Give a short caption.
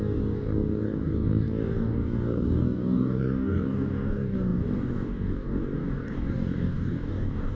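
Small-bore motorcycle engine running under way, its note rising and falling with throttle and gear changes.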